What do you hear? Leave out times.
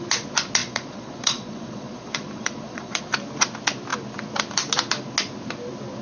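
Plastic pieces of Aleksandr Leontev's 205 Minute Cube, a sequential-movement puzzle cube, clicking and knocking as they are slid in and out by hand: a string of irregular sharp clicks.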